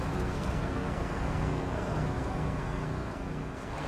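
Steady rushing background noise with a low rumble, dipping slightly near the end.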